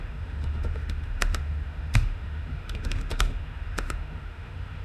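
Typing on a computer keyboard: irregular, scattered keystroke clicks over a low steady hum.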